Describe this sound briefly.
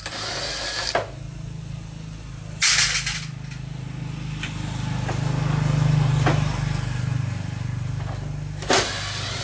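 Hand tools and motorbike parts being worked during disassembly.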